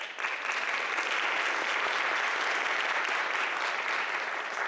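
Audience applauding. The clapping swells quickly to full strength, holds steady, and fades away near the end.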